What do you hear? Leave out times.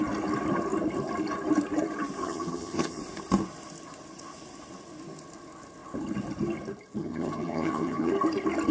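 Scuba diver breathing through a regulator underwater: long spells of rushing exhaled bubbles alternating with quieter stretches, with short hisses of air.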